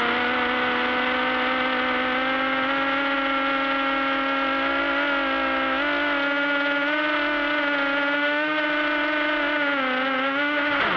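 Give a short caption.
Motors and propellers of a Vortex-clone FPV racing quadcopter, heard from its onboard camera: a steady whir at one pitch that wavers slightly.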